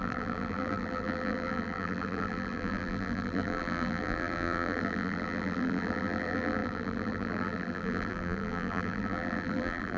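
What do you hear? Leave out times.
Polaris ATV engine running, heard from on board, its pitch rising and falling over and over as the throttle is worked along the trail.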